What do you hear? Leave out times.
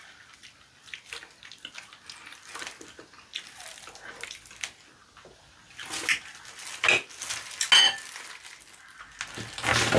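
Tableware sounds of a meal: wooden chopsticks and a spoon clicking and scraping against plates and glass bowls, with soft scattered handling noise from food being picked apart.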